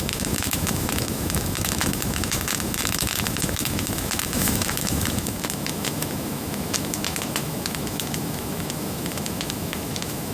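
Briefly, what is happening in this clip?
Wood campfire crackling, with many sharp pops and snaps scattered through it.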